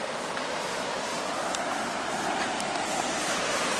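Wide river waterfall pouring over rock ledges: a steady, even rush of white water.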